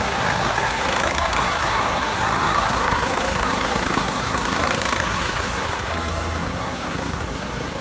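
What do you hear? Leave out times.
Air ambulance helicopter descending to land.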